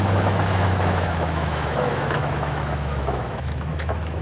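A motor vehicle's engine running steadily, its note shifting slightly a couple of times, with a few light clicks near the end.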